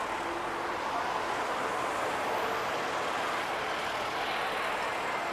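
Steady road traffic noise of cars, buses and trucks, with the last faint ring of a clock-tower bell chime dying away about half a second in.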